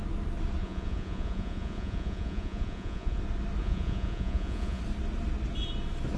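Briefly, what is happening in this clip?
A car driving in traffic: a steady low rumble of engine and road noise, with a few brief higher sounds from the traffic around.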